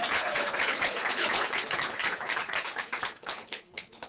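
Audience applauding, the dense clapping thinning to a few scattered claps near the end.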